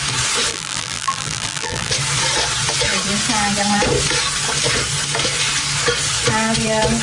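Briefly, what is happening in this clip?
Prawns frying in hot oil in a metal wok, sizzling steadily, while a spatula stirs them and repeatedly scrapes and clicks against the pan.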